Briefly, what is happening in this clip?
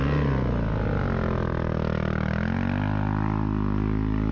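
Off-road dirt bike engine running under load, its revs rising and falling with the throttle.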